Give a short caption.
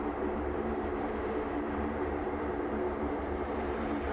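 Lockheed C-130J Hercules taxiing, its four Rolls-Royce AE 2100 turboprops and six-blade propellers running with a steady hum made of several held tones.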